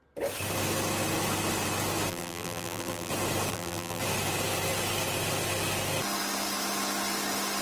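Belt grinder running, its abrasive belt grinding the steel head of an axe to strip paint and flatten it. The sound starts suddenly, stays steady and loud with a constant hum, and the hum shifts to a higher pitch about five and a half seconds in.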